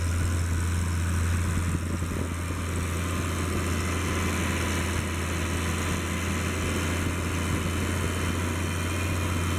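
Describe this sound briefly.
Case IH 1056 XL tractor's six-cylinder diesel engine running while ploughing with a four-furrow plough.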